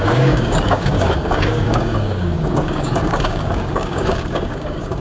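Nissan GQ Patrol's turbocharged TB42 straight-six petrol engine heard from inside the cab, revving up briefly about half a second in and then easing off, over scattered clicks and knocks from the rough dirt track. The sound grows gradually quieter toward the end.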